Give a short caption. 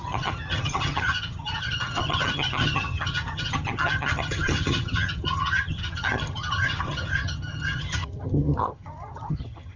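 Chickens clucking.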